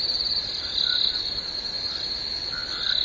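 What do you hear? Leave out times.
Night chorus of frogs and insects: a steady high trill.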